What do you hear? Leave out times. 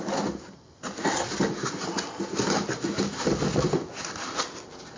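Unboxing handling noise: a laptop in a cloth sleeve and foam packing inserts are shifted and lifted out of a cardboard box.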